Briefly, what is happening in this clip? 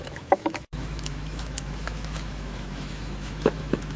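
Hands mixing seasoned raw meat in a metal pot: scattered light clicks and wet knocks, with a low steady hum underneath in the later part.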